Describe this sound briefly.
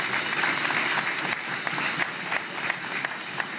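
Applause from a roomful of seated diners, many hands clapping at once.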